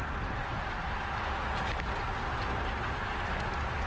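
Steady wind rumble on the microphone of a road bike riding at about 23 mph in a racing bunch, with tyre noise from the asphalt.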